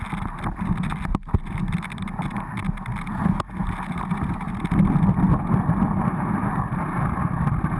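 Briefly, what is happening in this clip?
Skis sliding and carving through snow, heard through a GoPro mounted low on the ski with wind buffeting its microphone.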